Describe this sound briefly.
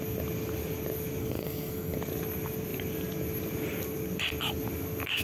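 Domestic cat purring steadily while being stroked.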